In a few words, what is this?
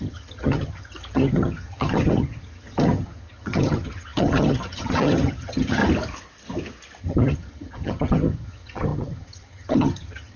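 water lapping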